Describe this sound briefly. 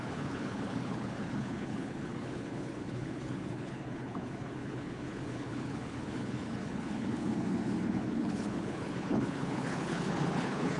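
A steady low mechanical hum that slowly swells and eases, broken by a few sharp knocks.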